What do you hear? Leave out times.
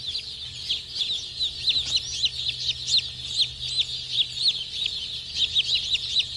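A crowd of baby chicks peeping together: a dense chorus of short, high, downward-sliding peeps, over a low steady hum.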